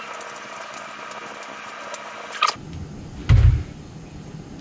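Fine metallic ticking and a faint squeak as an Allen wrench turns a screw on a Browning BAR Mark 3 rifle, stopping after about two and a half seconds, then a single dull thump about three and a half seconds in.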